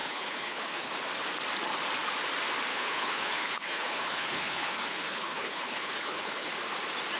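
Steady rush of water from rain still falling and a river flowing past, with one short click a little under three and a half seconds in.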